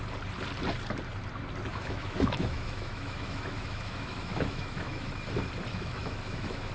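Water lapping and slapping irregularly against the hull of a small fishing boat adrift at sea, with wind on the microphone and a sharper knock or splash about two seconds in.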